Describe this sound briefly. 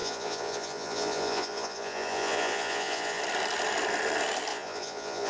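Drill press running with a Forstner bit boring into a teak hammer head.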